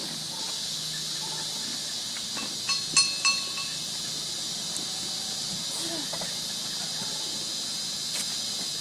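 Steady high-pitched chirring of insects in a grassy field, with a few brief sharp clicks about three seconds in.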